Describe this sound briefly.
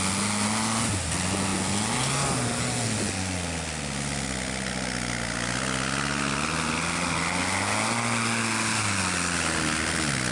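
A Willys Jeep's M151 Mutt four-cylinder engine running while the Jeep is driven, its pitch rising and falling again and again as it speeds up and eases off.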